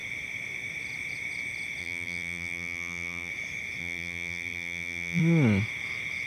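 Steady night chorus of crickets and other insects, several constant high-pitched trills, with a faint pulsing chirp about four times a second around one to two seconds in. About five seconds in there is one brief low, voice-like grunt, the loudest sound.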